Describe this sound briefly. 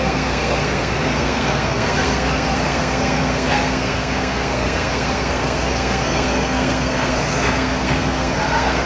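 Diesel engines of asphalt-paving machinery, a paver and a road roller, running steadily.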